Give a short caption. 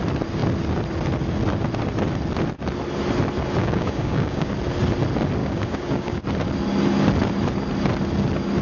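Engine and road noise heard from inside a moving vehicle.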